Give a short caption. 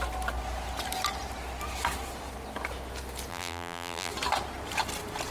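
Split firewood pieces knocking and clacking against each other and against the metal stand as they are laid by hand into a fire pit. The knocks come irregularly throughout, and a few are much louder than the rest.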